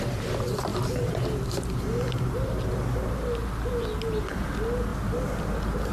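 A pigeon cooing over and over, a run of short low coos about two a second. Faint clicks come from plastic wiring connector parts being handled.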